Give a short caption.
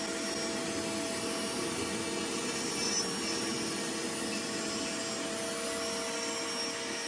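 Homebuilt CNC router milling aluminium plate.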